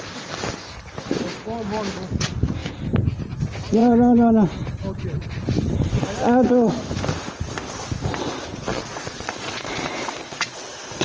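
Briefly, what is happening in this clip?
Jacket fabric rubbing and scraping against the microphone.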